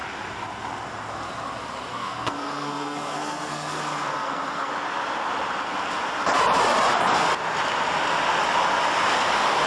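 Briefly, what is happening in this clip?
Road traffic passing on a nearby street, a steady hiss of tyres and engines.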